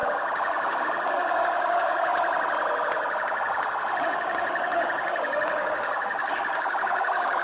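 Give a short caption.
Police car siren sounding continuously with a fast, even pulsing, loud and steady, over the noise of a big crowd.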